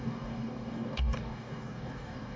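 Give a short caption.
Computer keyboard keys and mouse buttons clicking in short scattered clusters.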